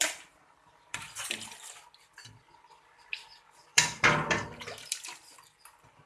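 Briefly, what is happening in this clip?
A metal ladle clinking and knocking against a glass bowl and a stainless steel pot, with laksa broth poured and splashing over rice noodles in the bowl.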